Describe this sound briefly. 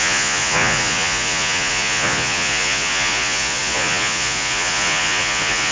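Steam train running steadily: a continuous hiss of steam.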